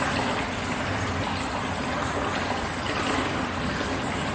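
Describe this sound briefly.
Hot-spring water running steadily into an onsen bathtub with an even trickling flow.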